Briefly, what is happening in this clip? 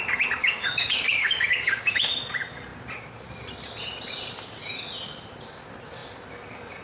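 Birds chirping and calling over a steady, high insect drone like crickets.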